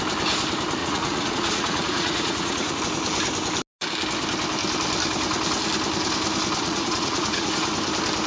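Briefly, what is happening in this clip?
Engine of a portable concrete mixer running steadily.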